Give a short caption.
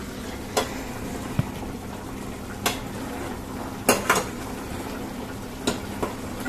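A spoon clinking against a cooking pot while chicken gravy is stirred, about six short sharp knocks spread out at irregular intervals, over a steady low hum.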